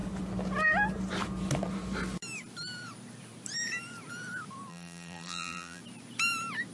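A cat meows once, rising in pitch, about half a second in. From about two and a half seconds in, young kittens mew over and over in short, high-pitched cries.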